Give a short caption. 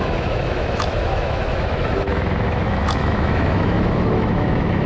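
A dense, steady rush of wind and engine rumble heard in flight under a paramotor, with no clear engine note.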